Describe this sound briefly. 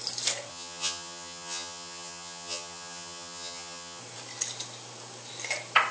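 Scattered light clicks and clatters of kitchen items being handled, about a dozen spread irregularly.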